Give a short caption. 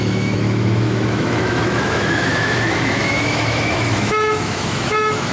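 A procession of motorcycles riding past, engines running and revving up and down, with horns tooted repeatedly, sometimes in quick runs of short blasts.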